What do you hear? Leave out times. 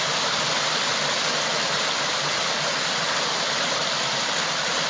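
Mountain stream flowing: a steady, even rush of running water.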